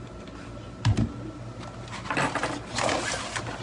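A low knock about a second in, then soft scraping as a plastic squeegee spreads chalk paste across a silkscreen transfer on a chalkboard.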